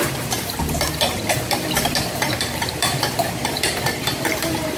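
Metal teaspoon stirring honey into juice in a glass pitcher, clinking against the glass in many quick, uneven taps.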